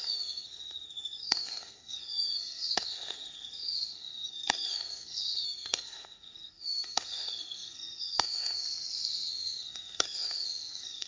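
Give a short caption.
Fireworks display: many whistling fireworks sound at once as a dense layer of overlapping falling whistles.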